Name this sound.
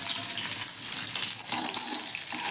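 frying oil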